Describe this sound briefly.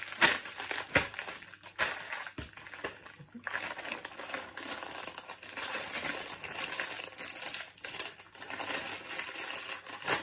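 Packets of crisps crushed underfoot in ballet pumps: the plastic bags crinkle while the crisps inside crunch and crackle in quick, sharp bursts.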